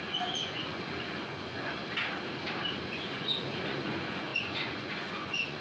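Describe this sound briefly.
Freight train of tank-container wagons running past close by: steel wheels clattering over the rails with many short wheel squeals.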